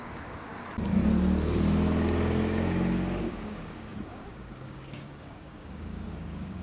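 A motor vehicle's engine running close by, loud with a steady low hum for about two and a half seconds from under a second in, then dropping to a fainter rumble.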